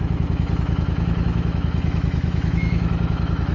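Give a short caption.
Royal Enfield Interceptor 650's parallel-twin engine idling steadily with an even, rapid low thrum.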